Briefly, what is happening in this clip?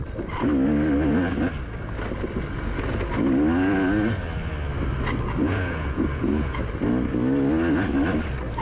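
Off-road racing engine heard up close, revving hard and falling back again and again as the rider accelerates, shifts and rolls off through the course.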